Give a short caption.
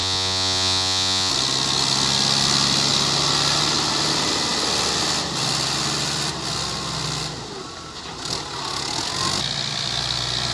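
Fiat 640 tractor's diesel engine running steadily under load.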